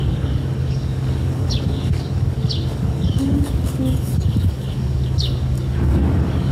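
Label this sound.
bird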